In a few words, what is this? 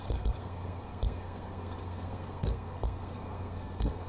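clicks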